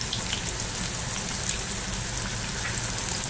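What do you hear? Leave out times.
Flour-and-semolina-breaded Baltic herring frying in vegetable oil in a pan: a steady sizzling hiss with scattered small pops and crackles. This is the first batch, in a pan not yet fully heated.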